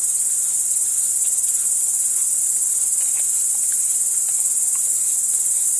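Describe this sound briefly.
A steady, high-pitched chorus of night insects with no breaks, with a few faint scattered clicks over it.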